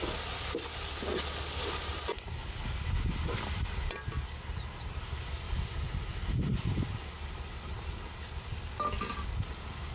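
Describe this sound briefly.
Tomatoes, shallots and whole spices sizzling in oil in a metal pan over a wood fire, stirred with a spatula that scrapes and knocks against the pan.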